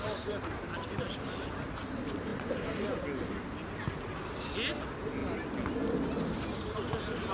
monheim, sportplatz, fussballtraining
soccer training on a sunday morning
project: :resonanzen - neanderland soundmap nrw: social ambiences/ listen to the people - in & outdoor nearfield recordings
18 April, 13:36